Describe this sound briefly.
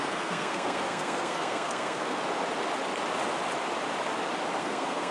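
Steady rush of river water running fast and shallow over a rocky riffle.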